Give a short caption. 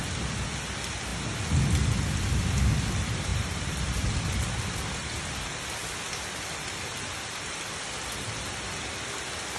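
Heavy rain falling on garden foliage and wet ground, with thunder rolling in several long low rumbles.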